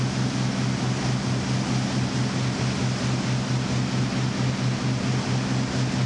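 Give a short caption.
Outboard boat engine running steadily at speed, a constant low drone with a fast, even pulsing, over a continuous hiss of spray and wind.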